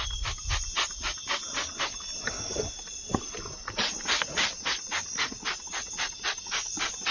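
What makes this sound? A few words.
spray bottle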